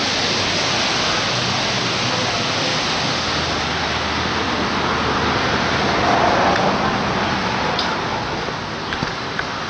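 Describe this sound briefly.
Steady hiss of background noise with rustling from a handheld phone being moved about.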